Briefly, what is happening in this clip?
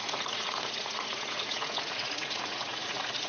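Breaded chicken nuggets frying in hot oil in a frying pan: a steady sizzle with fine crackling.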